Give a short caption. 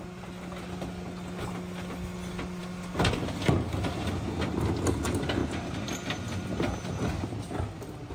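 Mack McNeilus rear-loader garbage truck packing trash: the diesel engine runs steadily while the hydraulic packer crushes and clatters the load in the hopper, with sharp knocks of bins against the hopper. Later the engine revs up and back down under the packer's load.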